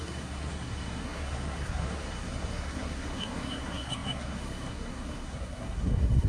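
Climate-control panel of a Toyota Alphard beeping five times in quick succession as its buttons are pressed, over a steady low hum in the cabin. A louder low rumble swells near the end.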